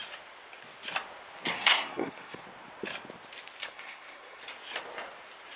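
A BHK Bushcrafter knife blade shaving bark off a wooden stick in short, irregular scraping strokes, the loudest about one and a half seconds in.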